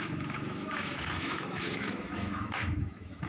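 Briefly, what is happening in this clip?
Plastic-packaged motorcycle spare parts and cardboard being handled in a box: irregular crinkling, rustling and sharp clicks of blister packs knocking together.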